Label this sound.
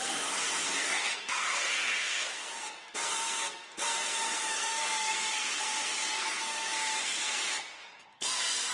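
power drill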